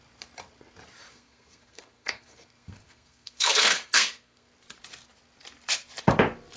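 Masking tape being pulled off the roll in quick rasping rips: two close together about three and a half seconds in, and another about five and a half seconds in with a dull knock. Small rustles and clicks from handling the tape come between.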